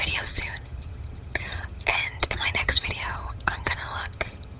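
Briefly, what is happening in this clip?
A woman whispering close to the microphone in phrases with short pauses.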